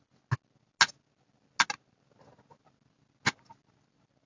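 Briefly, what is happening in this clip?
Small kitchen knife clicking against a plate as it cuts boiled, peeled sweet potato into chunks: about a dozen short, sharp taps at irregular intervals.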